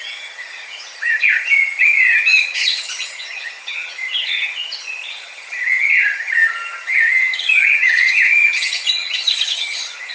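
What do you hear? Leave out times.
Birds chirping in busy bursts of short, quick notes, with quieter stretches between.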